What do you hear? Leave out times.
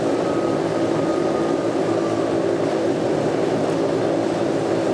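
Motorcycles riding inside a steel mesh globe of death, their engines running loud and steady without letup.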